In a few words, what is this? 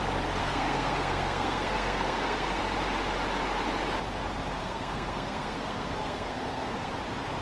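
river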